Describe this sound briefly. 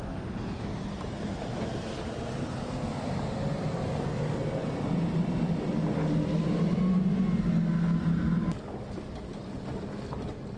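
Wind buffeting the microphone over rushing water from a boat moving at speed.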